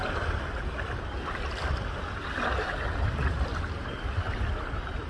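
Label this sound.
waves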